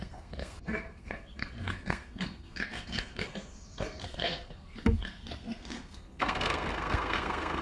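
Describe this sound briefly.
Pigs grunting and oinking, a quick string of short grunts.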